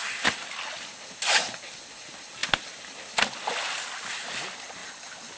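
Water splashing and sloshing in a shallow sandy creek as a shovel digs and scrapes through wet sand, in irregular bursts with a few sharp knocks; the biggest splash comes about one and a half seconds in.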